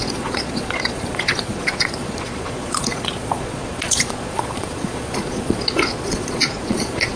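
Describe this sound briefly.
Close-miked chewing of soft, naturally fermented rice cakes (janggiji-tteok) filled with sweet red bean paste: wet, sticky mouth sounds with sharp clicks scattered all through.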